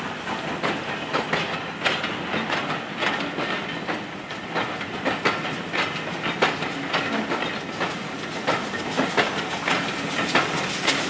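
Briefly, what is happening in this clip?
A steam-hauled train drawing near and running close by, with a rhythmic clatter of wheels over rail joints.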